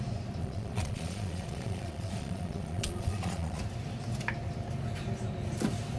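A steady low mechanical hum, with a few short sharp taps and clicks of a knife on a plastic cutting board as raw halibut is skinned.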